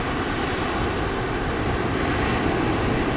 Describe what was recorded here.
Sound of the waves, On the beach, Zoom H2n MS+XY